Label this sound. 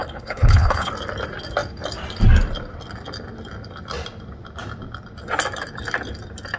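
cat toy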